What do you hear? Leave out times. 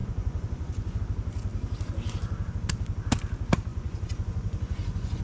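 Small engine running steadily with a fast, even putter, with a few sharp clicks over it.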